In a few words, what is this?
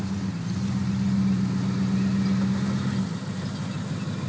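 pickup truck engine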